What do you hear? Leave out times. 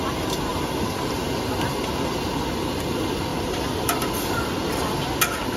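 Instant noodles frying in a large steel wok, a steady hiss of sizzling and steam.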